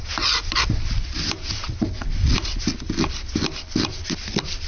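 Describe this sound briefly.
Kitchen knife slicing an onion on a wooden cutting board: a quick run of knife taps on the board, thinning out to slower cuts later, over a low rumble of wind on the microphone.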